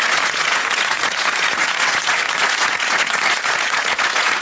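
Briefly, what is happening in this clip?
Studio audience applauding.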